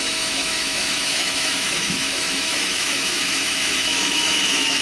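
Xiaomi Mijia cordless electric screwdriver's motor running steadily while driving a long screw into wood, its whine dropping a little in pitch near the end as it comes under load.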